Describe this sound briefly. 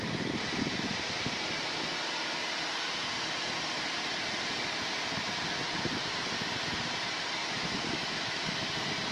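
Cessna 172N's engine and propeller droning steadily in cruise flight, picked up through the headset intercom as a hissy hum.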